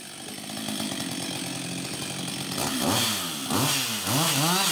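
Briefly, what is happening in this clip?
Husqvarna 562 XP two-stroke chainsaw revved in quick throttle blips, its pitch rising and falling again and again.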